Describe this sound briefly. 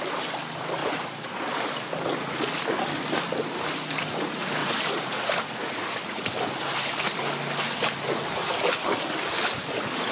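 Torrential rain pouring steadily onto a flooded street: a continuous dense hiss, flecked with the patter of individual drops.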